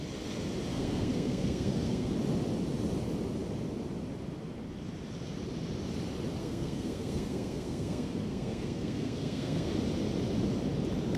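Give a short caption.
Sea surf breaking and washing up a sandy beach, swelling and easing in slow surges, with wind rumbling on the microphone.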